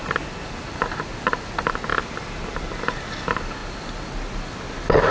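Scattered small clicks and rustles from hands handling a Traxxas RC truck in dry grass. About four and a half seconds in comes a sudden thump, the loudest sound, followed by a short scuffle as the truck is set down on the dirt.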